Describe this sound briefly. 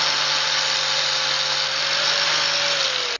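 A few sharp hammer blows on metal.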